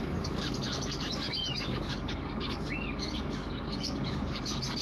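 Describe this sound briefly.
A colony of zebra finches in an aviary chirping, with many short, high-pitched calls overlapping one another without a break.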